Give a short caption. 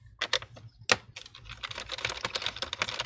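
Phillips screwdriver backing small screws out of a laptop's plastic bottom case: irregular quick clicks and scratchy turning noise, in several spells with short pauses between them.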